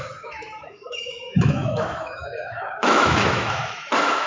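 Badminton rackets striking the shuttlecock in a doubles rally: four sharp hits spaced one to two seconds apart, echoing in a large hall. The last two hits are the loudest, and the second, about one and a half seconds in, is a deeper, heavier thud.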